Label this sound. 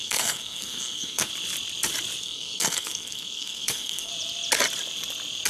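insects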